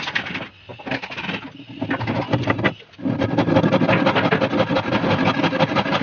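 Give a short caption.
Wooden boards and a steel square being handled on a workbench: irregular knocks, clicks and scrapes.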